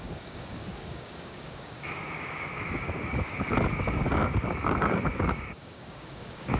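Heavy storm surf crashing on a rocky shore, mixed with strong wind buffeting the microphone. The sound is loudest from about three and a half seconds in and shifts abruptly several times between shots.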